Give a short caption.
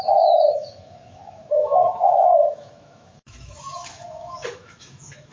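Caged zebra dove (perkutut) cooing.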